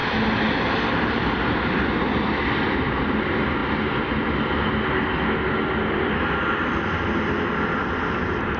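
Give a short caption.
Antonov An-225 Mriya's six Progress D-18T turbofans at climb power just after takeoff: a loud, steady jet roar with a whine whose pitch slowly falls as the aircraft passes overhead and flies away.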